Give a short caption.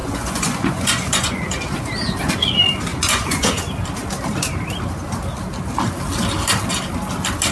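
Tippler pigeons cooing over and over, with occasional wing flaps and small clicks.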